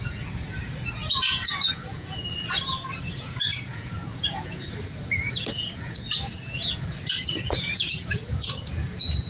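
Flock of helmeted guinea fowl calling with many short, high chirps, irregular and overlapping. Two sharp clicks come about six and eight seconds in.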